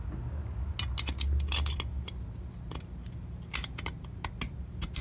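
Sharp metallic clicks and clinks, about a dozen at irregular spacing, as springs are fitted into a Hilliard Extreme Duty centrifugal clutch with snap ring pliers. The two loudest clicks come near the end.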